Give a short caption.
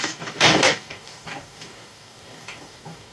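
Irregular knocks, clicks and rattles of hands handling hardware on a workbench.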